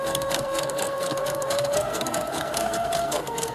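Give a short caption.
Brother electric sewing machine running, zigzag-stitching through hair wefts with an open (zipper) presser foot: a steady motor whine over fast, even needle ticking.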